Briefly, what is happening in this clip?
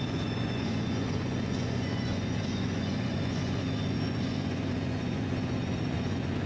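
Diesel engine of an old Marcopolo Viaggio coach running steadily at road speed, heard from inside the cabin with road noise.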